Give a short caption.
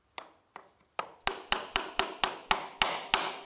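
A hammer striking a chisel again and again, cutting into a large structural timber.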